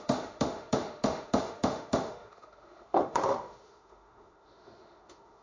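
Hammer blows on a bent metal strip clamped in a bench vise, about three a second for some two seconds, shaping the bend to a curve. A single louder knock follows about a second later, then a few faint clicks.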